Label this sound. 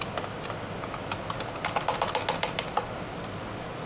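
keyboard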